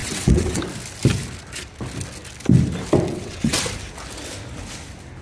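Footsteps climbing wooden stairs, a heavy thud with each step about every three-quarters of a second, then a few steps across a bare floor. The steps stop about four seconds in.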